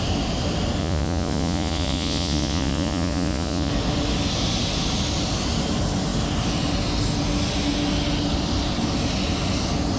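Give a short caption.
SATA 5000 RP Phaser compressed-air spray gun hissing as it sprays waterborne basecoat, the hiss swelling and easing with each pass. Under it runs a steady low hum.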